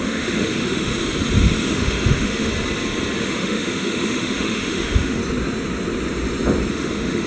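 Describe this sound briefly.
Steady rushing background noise, with a few soft low thumps.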